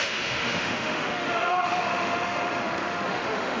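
Ice hockey being played in an indoor rink: a single sharp crack from play on the ice about a quarter second in, over steady chatter and calls from the crowd and players.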